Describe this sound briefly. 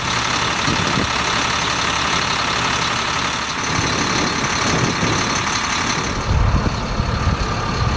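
Terex Commander 4047 digger derrick on a Ford F750 truck running with its boom being raised: the truck engine and the derrick's hydraulics, with a steady high whine over the running.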